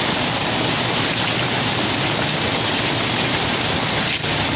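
Very wet snow, close to rain, falling steadily as an even hiss on the driveway and trees. One short, brighter sound stands out about four seconds in.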